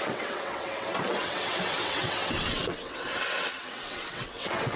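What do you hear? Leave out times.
Canister vacuum cleaner running, a steady rushing suction noise with a faint motor whine, shifting as the nozzle is moved over the floor and broken by a few short dips.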